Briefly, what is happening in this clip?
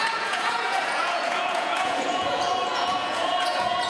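Spectators talking in an echoing school gym, with a basketball bouncing on the hardwood court.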